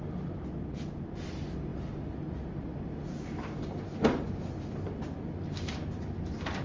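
Whiteboard duster rubbing across the board in a few short wiping strokes, then a sharp knock about four seconds in as something is set down, followed by brief paper rustling.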